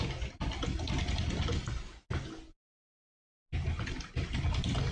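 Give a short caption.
Typing on a computer keyboard in quick runs of key clicks.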